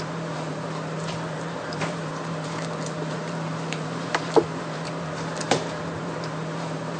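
A handful of scattered sharp clicks, a Pomeranian puppy's claws on a hard floor as it moves about, over a steady low hum.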